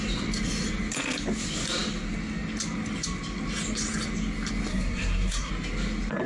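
Scattered sharp clicks and clinks of a knife and a plate as pieces of mutton sausage are cut and eaten, with a short clatter near the end, over a steady background hum.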